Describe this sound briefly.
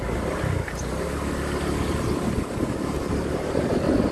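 Small motor scooter's engine running steadily while riding along a rough dirt road, with wind rushing over the microphone.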